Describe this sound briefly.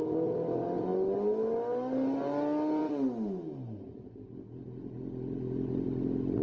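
Kawasaki Z800's inline-four engine, stationary, revved through a Lextek OP1 aftermarket slip-on silencer.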